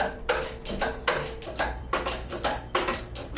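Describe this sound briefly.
A steady low rumbling noise.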